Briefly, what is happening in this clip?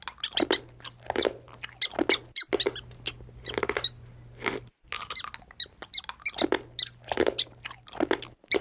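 Rats gnawing and squeaking.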